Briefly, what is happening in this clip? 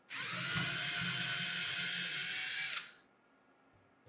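Cordless drill running in three short bursts.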